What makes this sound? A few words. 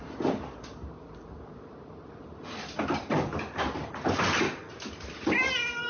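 cat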